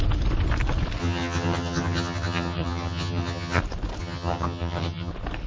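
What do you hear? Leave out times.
Mountain bike riding over a gravel trail: tyres crunching and the bike rattling, with frequent irregular clicks and knocks. Wind rumbles low on the microphone underneath.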